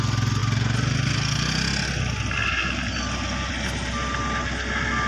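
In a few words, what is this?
road roller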